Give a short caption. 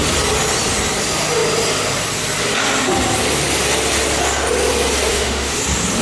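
RC drift cars sliding around an indoor track: the hard tyres hiss and rasp on the smooth floor while the electric motors whine, rising and falling with the throttle. There are a few sharp clacks.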